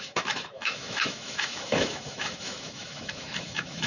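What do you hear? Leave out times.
Kitchen knife slicing shallots on a wooden cutting board.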